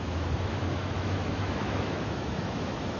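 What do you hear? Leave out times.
Pacific Ocean surf breaking on a sandy beach: a steady, unbroken rush of waves.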